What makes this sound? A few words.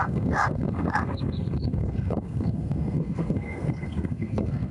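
dog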